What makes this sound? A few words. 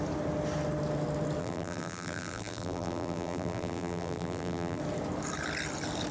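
water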